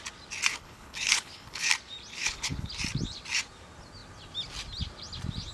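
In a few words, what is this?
scraping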